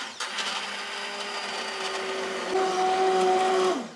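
Immersion hand blender running in a pot of soup, puréeing the cooked peppers and tomatoes: a steady motor whine that switches on suddenly, gets louder about three seconds in, and winds down as it is switched off at the end.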